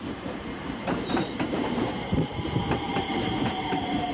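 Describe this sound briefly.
JR West 227-series electric commuter train moving slowly alongside a platform. Its wheels clack over rail joints, and there is a high wheel squeal. A motor whine falls gradually in pitch as the train slows to a stop.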